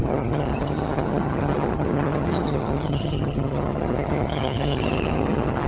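Onboard sound of an electric indoor go-kart driven at speed: a loud, dense rumble of wind, tyres and vibration on the kart-mounted camera, with a high electric-motor whine that comes and goes.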